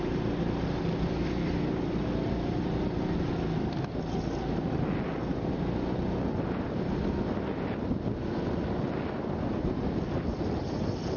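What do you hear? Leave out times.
Go-kart motor running hard during a race lap, its pitch slowly rising and falling as the kart accelerates out of corners and eases off into them.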